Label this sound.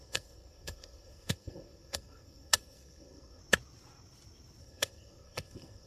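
chopping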